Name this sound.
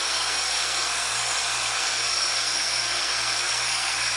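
engraving machine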